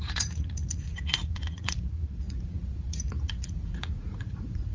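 Light metallic clicks and scraping of a brass half-inch plug follower being pushed through a Yale large format interchangeable core, metal sliding against metal as the plug is driven out. A few sharper clicks fall in the first two seconds, with fainter ticks after.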